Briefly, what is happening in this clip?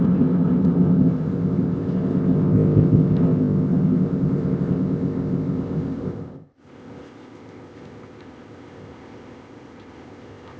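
Porsche 911 Carrera S (997 Gen II) flat-six engine and tyre noise heard from inside the cabin, running at a steady cruise with no revving.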